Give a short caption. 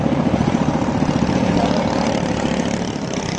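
Small boat engine running close by with a fast, steady chug.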